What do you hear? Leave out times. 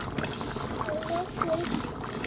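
Spice seeds being ground on a flat stone slab with a hand-held grinding stone (shil-nora): a continuous gritty scraping of stone on stone, with many small clicks.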